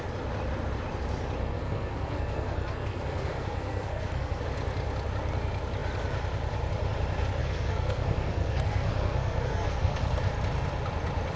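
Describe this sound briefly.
Class 37 diesel locomotive hauling coaches, its engine running steadily under load with train noise as it approaches.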